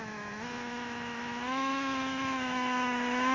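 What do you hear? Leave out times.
Small glow-fuel (nitro) engine of a radio-controlled truck running at a high, steady note, rising and falling as the throttle is worked.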